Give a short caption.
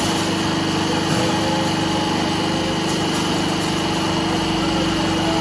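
Silo corrugated-sheet roll forming machine running: a steady mechanical drone with several constant tones that grows gradually louder as the sheet feeds through the rolls.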